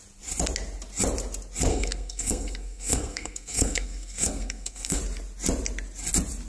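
A carving chisel cutting into a wooden block: about ten crisp cuts, one every two-thirds of a second or so, each slicing off a curled shaving. The cuts stop about a second before the end.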